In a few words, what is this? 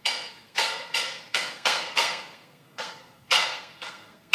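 band saw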